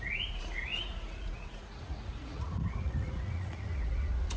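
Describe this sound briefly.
Birds chirping in short bursts, over a low rumble, a few sharp clicks and dull thumps.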